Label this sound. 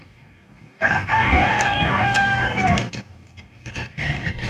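animal call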